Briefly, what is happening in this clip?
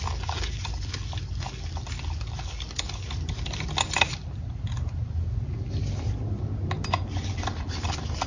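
Small hex screwdriver turning out tiny threadlocked screws from a supercharger seal ring, with scratchy rubbing and small metal clicks as the bit works and the screws are set down, over a low rumble.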